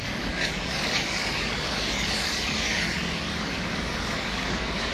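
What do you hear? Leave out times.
Heavy road traffic passing close by: diesel container trucks, cars and motorcycles, a steady rumble of engines and tyres on asphalt.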